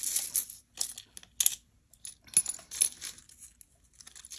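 Pieces of metal jewelry clinking together as they are handled and sorted in a pile: a string of light, irregular clicks and jingles.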